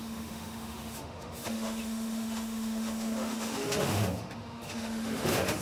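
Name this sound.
tow truck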